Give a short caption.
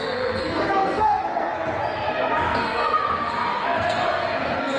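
Basketball game in a gym: a basketball bouncing on the court in repeated sharp knocks, with players' and spectators' voices calling out, echoing in the large hall.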